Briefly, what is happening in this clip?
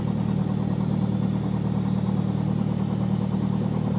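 Single-engine light aircraft's piston engine and propeller running steadily at low power while taxiing, heard from inside the cabin as an even, unchanging drone.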